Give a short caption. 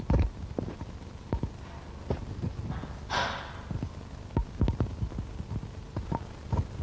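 Scattered sharp knocks and clicks at irregular intervals.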